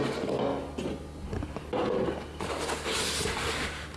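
Two knocks on the air fryer's plastic basket, one at the start and one about two seconds in, then a foam packing sheet rustling as it is pulled out of the basket.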